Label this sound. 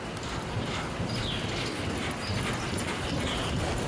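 horse hooves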